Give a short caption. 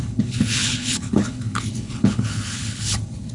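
Small pine boards being handled and fitted together on a wooden board.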